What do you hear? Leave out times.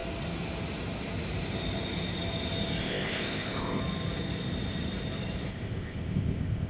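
A train rolling into or through the station, its low rumble growing louder.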